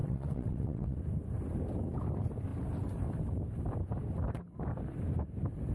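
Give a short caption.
Mountain bike riding fast over a rough dirt trail: steady tyre rumble and frame rattle with many small knocks, under heavy wind buffeting the microphone.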